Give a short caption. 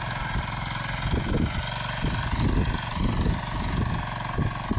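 Saamy 9 hp power weeder's single-cylinder engine running steadily under load as its rotary tines churn through the soil.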